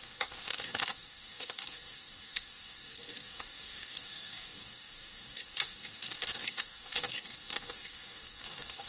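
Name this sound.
metal handling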